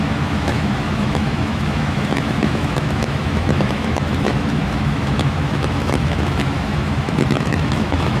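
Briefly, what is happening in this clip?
Heavy rain falling, a steady hiss scattered with many sharp drop hits.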